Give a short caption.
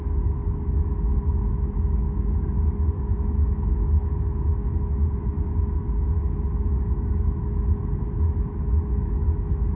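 Cabin noise of a Boeing 737 MAX 8 taxiing: the steady hum of its CFM LEAP-1B engines at low thrust, with two held tones over a low rumble.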